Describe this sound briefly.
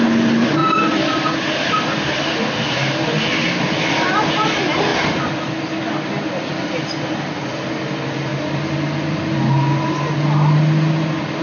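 Interior sound of a Class 323 electric multiple unit: a steady electrical hum runs throughout.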